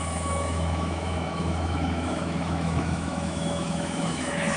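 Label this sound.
track loader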